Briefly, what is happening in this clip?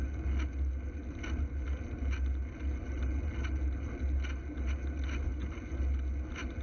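Wind rumbling and buffeting on the camera microphone while cycling along a road, with road noise and frequent light clicks and knocks from the ride.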